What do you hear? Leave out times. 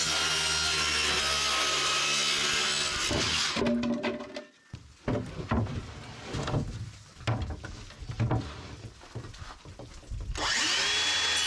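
Cordless circular saw cutting through a sheet of plywood.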